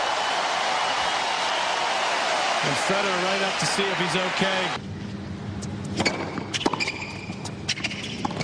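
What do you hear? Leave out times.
Tennis ball struck by rackets and bouncing on a hard court during a rally.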